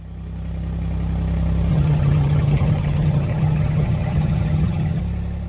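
A vehicle engine idling steadily, heard from inside the cab. It is a low, even hum that fades in at the start and fades away near the end.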